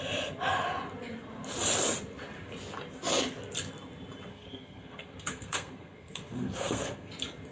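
Eating spicy instant noodles: slurping and wet chewing in several short bursts, the loudest about two seconds in.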